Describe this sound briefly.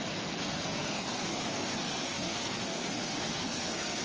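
Waterfall in high flow pouring over a sandstone ledge into a plunge pool: a loud, steady rush of falling water.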